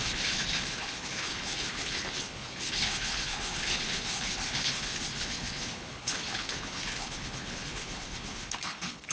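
A cloth scrubbing a bathroom vanity countertop with a steady rubbing scratch. Near the end come a few sharp squirts from a trigger spray bottle.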